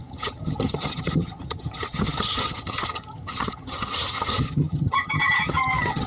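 Plastic parcel wrapping crinkling and rustling as it is handled and pulled at, with scattered small clicks. A rooster crows once, about four and a half seconds in.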